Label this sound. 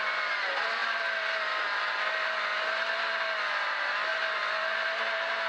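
car engine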